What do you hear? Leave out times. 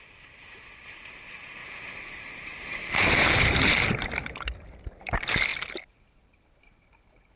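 Shallow surf sloshing and splashing around a camera at the waterline.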